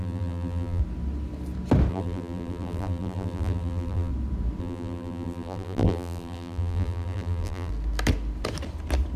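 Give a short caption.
Cardboard headset packaging being handled and opened by hand: sharp taps and knocks on the box.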